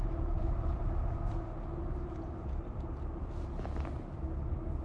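A steady mechanical drone holding one constant pitch over a low rumble, like a motor running at an even speed.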